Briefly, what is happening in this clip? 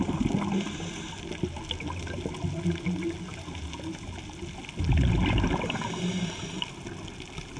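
Scuba diver breathing through a regulator underwater: a hiss on each inhale.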